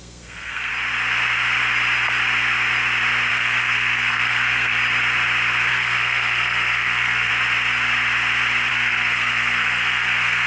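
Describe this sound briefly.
Steady hiss of an open radio communications channel over a low hum.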